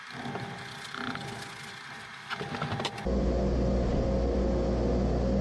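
A few light clicks and knocks, then about halfway through a loud, steady, low machine hum starts abruptly and runs on evenly.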